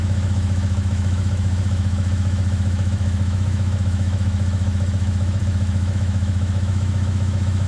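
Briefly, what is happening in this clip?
Ford Escort RS1600's 1.6-litre Cosworth BDA 16-valve twin-cam four-cylinder idling steadily. It breathes through twin side-draught carburettors with open trumpets.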